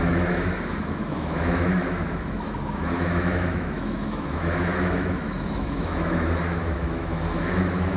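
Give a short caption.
Motorcycle engines running hard as riders circle inside a steel mesh globe of death.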